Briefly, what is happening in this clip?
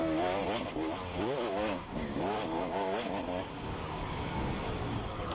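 KTM 300 EXC two-stroke enduro bike engine revving hard, its pitch climbing and dropping again and again as the rider opens and closes the throttle.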